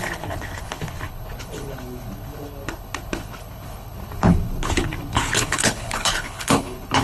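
Cardboard trading-card box being opened and its contents handled: a sharp tap about halfway through, then a run of light clicks and packaging rustles.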